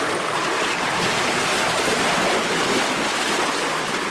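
Seawater surging and splashing among granite boulders: a loud, steady rush that eases slightly near the end.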